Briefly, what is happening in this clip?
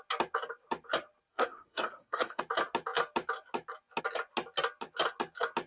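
Small ratchet wrench clicking rapidly as it backs out a screw.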